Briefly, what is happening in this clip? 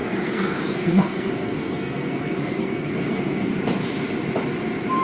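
Automatic tunnel car wash running: a steady machinery hum with water spraying and cloth brushes working over the vehicles.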